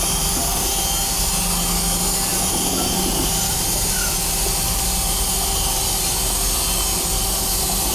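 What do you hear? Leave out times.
Electric hand drill fitted with a mixing paddle in place of a bit, running steadily as it whips a thick flour batter smooth.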